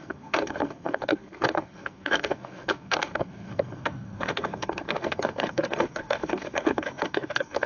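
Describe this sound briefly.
Small steel spanner clicking and scraping on a nut and washer as an engine-mounting bolt is tightened by hand.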